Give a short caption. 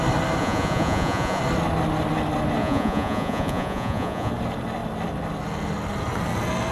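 Tesla Cybertruck driving, with a steady hum of electric drive and tyres.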